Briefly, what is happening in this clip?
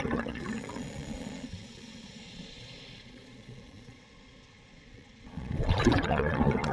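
Scuba diver's exhaled bubbles heard underwater.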